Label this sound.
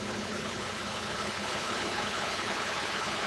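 gong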